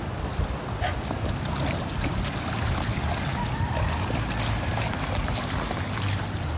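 Water trickling and splashing in the lake shallows as a folding boat is lifted out, with scattered small knocks and ticks over a low steady rumble.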